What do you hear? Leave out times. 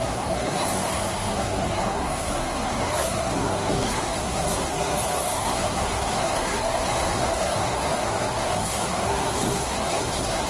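ED4MK electric multiple unit running along the line: a steady rumble of wheels on rail, with brief high-pitched noises from the running gear now and then.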